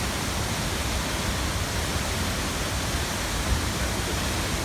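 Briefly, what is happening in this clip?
Steady, even rush of a tall waterfall falling into a gorge.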